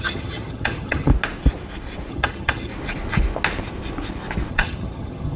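Chalk writing on a chalkboard: a string of faint, sharp, irregular taps and short scratches as a line of handwriting is chalked up.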